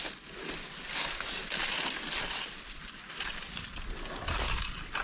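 Mango leaves and branches rustling and brushing as someone pushes through the tree's canopy, in a couple of scratchy spells.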